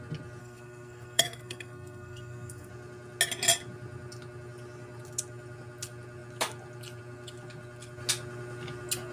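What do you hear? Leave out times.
Eating at a table: scattered clicks and taps of shrimp and mussel shells and a spoon against plates as the seafood is peeled and eaten by hand, with a few brief louder noises, over a steady low hum.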